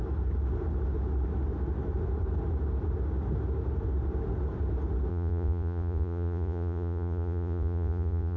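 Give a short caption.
Cabin noise of a De Havilland Canada Dash 8-400 taxiing, dominated by the Pratt & Whitney Canada PW150A turboprop and its propeller just outside the window. It is a steady, even, low drone with a dense rumble above it.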